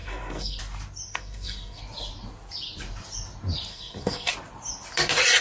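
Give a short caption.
Creamed beef being served from a pan onto a plate: a few sharp clinks of the pan and utensil, with soft wet sliding of the sauce. Faint bird chirps sound repeatedly in the background.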